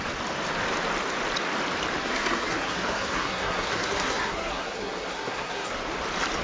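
River flowing over a stony bed: a steady, even wash of water.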